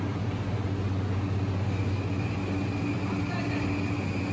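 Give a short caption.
JR East E235-1000 series electric train starting to pull away from the platform.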